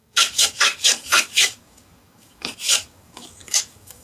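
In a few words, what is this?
hand tool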